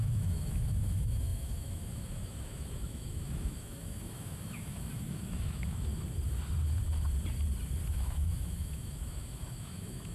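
Steady, high-pitched chorus of insects over a low, uneven rumble, with a few faint short chirps.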